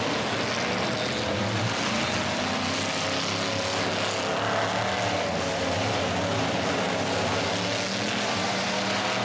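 Several demolition derby cars' engines running and revving hard over a constant noisy din, the engine pitch rising and falling as the cars manoeuvre and ram each other.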